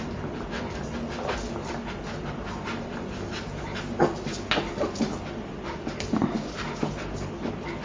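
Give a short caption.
A young puppy panting as it clambers over a person's legs, with many small clicks and rustles scattered throughout.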